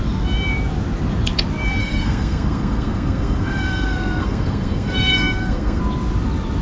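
Stray cat meowing repeatedly: about five short meows one to two seconds apart, the one about three and a half seconds in drawn out longer, over a steady low background rumble.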